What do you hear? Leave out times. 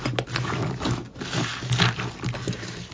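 Hands pressing and kneading slime, a sticky crackling in irregular bursts of many small clicks with short pauses between squeezes.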